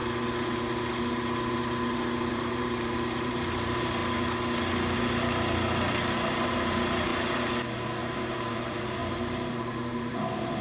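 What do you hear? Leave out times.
Milling machine spindle running with an end mill cutting the flats of a square bolt head: a steady hum with several held tones.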